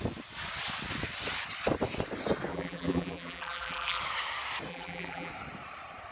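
Bombardier Dash 8 Q400 turboprop airliner rolling out along the runway after touchdown, its twin Pratt & Whitney PW150A turboprops and propellers giving a steady roar that swells twice and then eases as the plane moves away. Gusts of wind buffet the microphone throughout.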